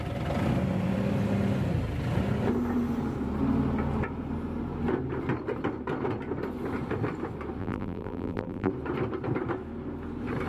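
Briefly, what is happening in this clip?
Kato HD512 crawler excavator's diesel engine running steadily under load while it digs wet mud, with frequent knocks and clanks from the bucket and arm.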